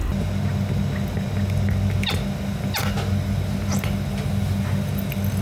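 Plastic squeeze bottle of sweet soy sauce being squeezed, its nozzle giving a few short squeaky sputters, about two, three and four seconds in, as air and sauce spurt out. A steady low hum runs underneath.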